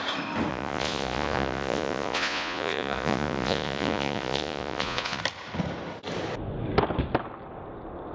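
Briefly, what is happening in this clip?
Skateboard wheels rolling on wooden ramps, with knocks and clacks of the board hitting the ramp, under background voices.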